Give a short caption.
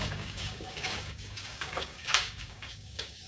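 Construction paper being folded and creased by hand, giving faint, scattered rustles and rubbing scrapes.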